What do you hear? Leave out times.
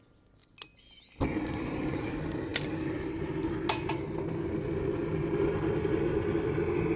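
A couple of faint clicks.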